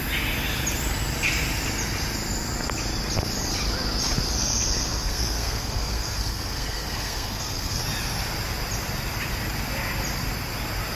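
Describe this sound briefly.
Outdoor forest ambience: a steady high insect drone.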